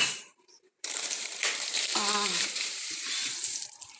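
Plastic grocery bags and packaging rustling and crinkling as groceries are handled on a table, with a brief voice a little over two seconds in.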